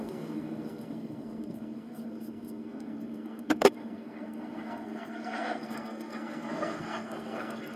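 A long ratchet is set down on a plastic folding table with two sharp metallic clacks about three and a half seconds in, over a steady background hum. After that come irregular clinks and rustling as cylinder-head parts are handled.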